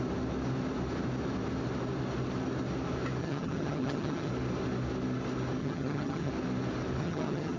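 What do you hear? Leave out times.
Steady drone of a Dash 8 Q400's two Pratt & Whitney PW150A turboprops and propellers, heard from inside the cabin while taxiing, with a hum of several steady low tones.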